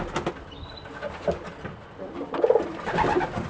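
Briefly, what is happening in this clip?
English tippler pigeons cooing in a small wooden loft.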